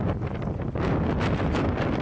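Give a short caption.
Sandstorm wind blowing hard across the microphone, a loud, continuous buffeting noise that rises and falls a little.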